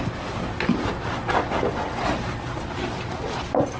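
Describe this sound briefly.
Hands working the fabric cover and padding of a Maxi Cosi Mico AP infant bucket seat over its hard plastic shell.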